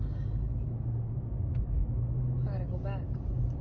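Steady low rumble of a car driving, heard inside the cabin. A short snatch of a woman's voice comes near the end.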